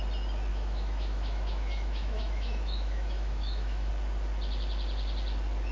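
A songbird singing outdoors: a run of quick repeated notes, a few short chirps, and a fast trill about four and a half seconds in, all high-pitched. Under it runs a steady low hum.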